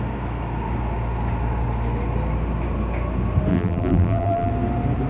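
Shin-Keisei 80000 series electric train pulling away from a station, heard from inside the car: the traction motors whine and rise in pitch as it gathers speed, over a low rumble of wheels on rail that grows louder.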